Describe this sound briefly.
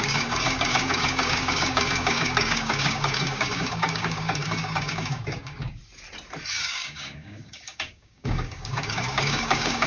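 Industrial sewing machine top-stitching a vinyl pouch in three long runs. Each run speeds up, runs steadily and slows to a stop. Between the runs are pauses with short bursts of stitching.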